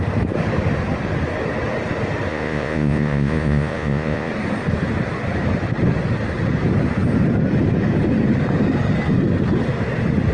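Two coupled Stadler FLIRT electric multiple units (Koleje Mazowieckie ER75) pulling out of the platform and running past, a steady rumble of wheels and traction gear with a faint high electric whine over it.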